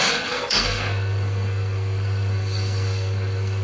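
Commercial espresso machine brewing a shot: its pump hums steadily while coffee runs into the cup. Just before the hum sets in there is a brief rush of noise and a sharp click, the loudest moment.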